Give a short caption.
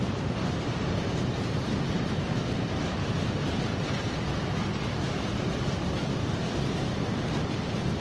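Class 66 diesel locomotive with a two-stroke V12 engine approaching and passing.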